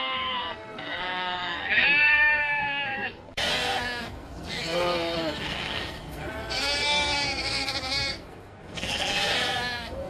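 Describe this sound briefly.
Many sheep bleating, wavering calls overlapping one after another almost without pause.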